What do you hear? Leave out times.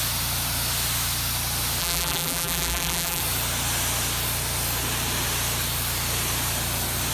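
Kranzle K1322TS electric pressure washer spraying a jet of water onto a concrete walkway: a loud, steady hiss of spray with a steady low hum underneath.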